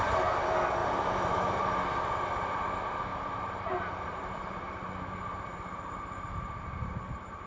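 Container freight train running away from the crossing, its wheel and wagon rumble fading steadily.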